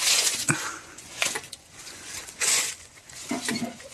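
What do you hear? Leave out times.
Dry sal leaves rustling and crinkling in irregular bursts as they are handled at a leaf-bowl press.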